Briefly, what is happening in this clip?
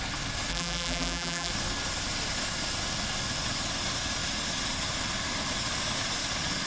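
Eurocopter EC135 air-ambulance helicopter running on the ground before takeoff, its turboshaft engines and rotor making a steady, even sound.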